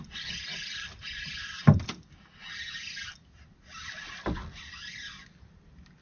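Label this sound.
trolling motor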